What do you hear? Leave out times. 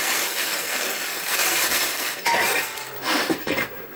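Stainless steel pot being handled with grain rattling inside.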